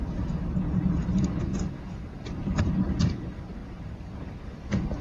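Computer keyboard keys tapped slowly: a handful of faint separate key clicks with pauses between them.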